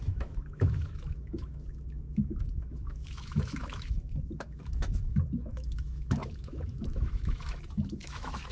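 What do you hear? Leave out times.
Knocks and clatter on a small boat with water splashing as shell octopus traps are hauled up out of the sea, over a steady low hum.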